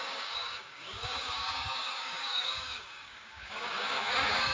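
E88 toy quadcopter drone in flight, its small motors and propellers giving a high buzzing whine that wavers in pitch. It dips briefly twice and grows louder near the end.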